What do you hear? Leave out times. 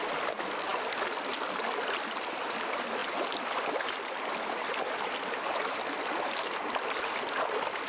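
Shallow stream rushing over rocks, with splashing as a skinned crocodile carcass is rubbed and rinsed in the current.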